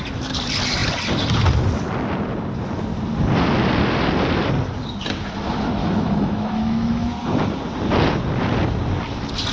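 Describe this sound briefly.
Electric go-kart driven hard through corners.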